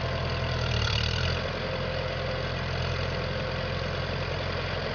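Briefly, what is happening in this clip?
A 1966 John Deere 2020 tractor's four-cylinder gas engine idling steadily, with a few short swells in its sound.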